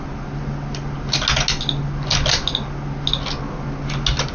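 Computer keyboard keys clicking in four small clusters as shortcut keys are pressed, including Shift and Ctrl+Z twice. A faint steady low hum runs underneath.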